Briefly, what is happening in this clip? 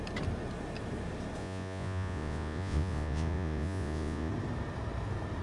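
Steady low vehicle rumble heard from inside a stopped car's cabin.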